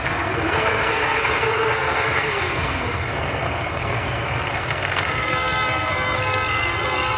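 A procession of motorcycles riding past with engines running; in the first few seconds one engine's pitch rises, holds and falls. From about five seconds in a horn sounds steadily.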